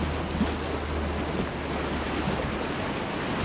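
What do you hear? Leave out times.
Whitewater rapids rushing around a kayak: a steady rush of churning river water, with a few short knocks here and there.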